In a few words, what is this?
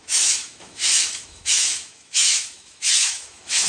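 scraping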